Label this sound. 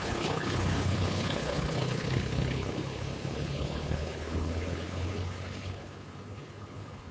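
motorcycle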